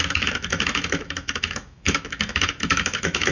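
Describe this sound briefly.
Typing on a mechanical keyboard with brown switches: a quick, continuous run of key clacks, more clickety-clack.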